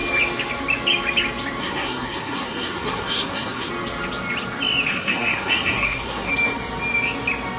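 Bulbuls chirping in short clusters of high chirps, one about a second in and another from about five to seven seconds in, with a faint rapid ticking between them.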